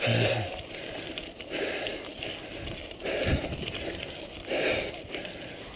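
A mountain biker breathing hard from the effort of pedalling, about one loud breath every second and a half, with a short voiced grunt at the first breath. Tyre and trail noise hisses underneath.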